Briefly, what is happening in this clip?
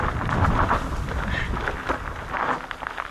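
Mountain bike descending a rough, technical forest singletrack: tyres rolling over dirt and roots.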